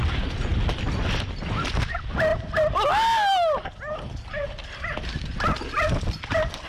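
Dogs barking in short yelps beside a galloping horse, over a constant low rumble of wind on the microphone and hoofbeats. About halfway through comes one longer call that rises and falls.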